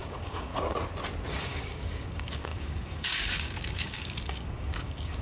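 Dry cat kibble poured from a plastic cup into a terracotta saucer: a short rattling clatter of pellets about halfway through, with smaller clicks and rustles around it.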